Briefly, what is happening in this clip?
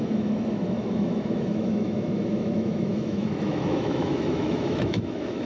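Ram 1500 Classic pickup's engine idling steadily, heard from inside the cab. Four sharp clicks come through it as the center console lid and compartments are opened and shut.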